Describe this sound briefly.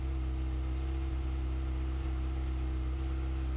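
Kawasaki Ninja ZX-6R 636's inline four-cylinder engine idling steadily on its standard exhaust while still cold. The idle note shifts slightly a couple of times.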